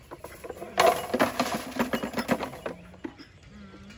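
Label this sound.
goat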